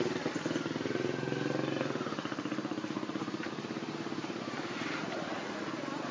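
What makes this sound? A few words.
engine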